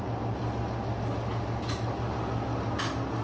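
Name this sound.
mechanical hum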